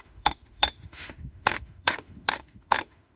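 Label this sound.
hammer on stone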